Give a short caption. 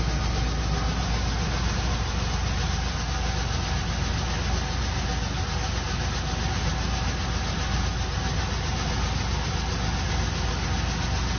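Coin-operated rice-polishing machine running with a steady motor hum as rice grains stream through it and pour into a paper bag.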